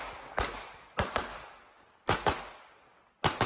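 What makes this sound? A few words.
pistol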